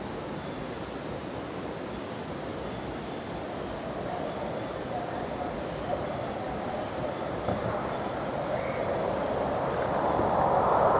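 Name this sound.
cricket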